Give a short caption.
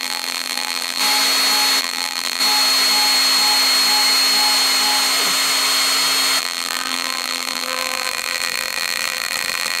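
CNC router spindle switching on and spinning up.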